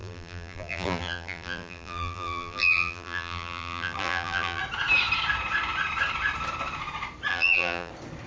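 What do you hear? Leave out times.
Caged roller canaries.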